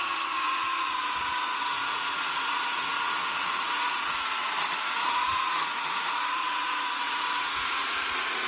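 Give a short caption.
Makita chainsaw starting up and cutting through a green cherry log, slicing off a slab.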